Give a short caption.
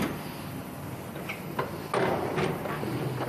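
A metal key clanking and clicking on the steel clamp bolts and frame of a die cutting machine's die chase and bed plate as they are loosened and adjusted: irregular sharp knocks.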